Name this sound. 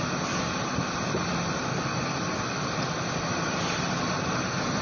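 background hiss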